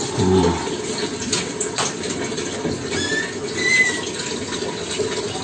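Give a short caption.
Steady hiss of a cotton candy machine's gas burner running, just lit with its electric igniter.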